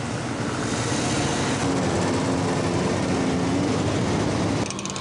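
A stream of motorcycles riding past in procession, their engines growing louder as bikes pass close by, with one engine note standing out in the middle. The sound changes abruptly near the end.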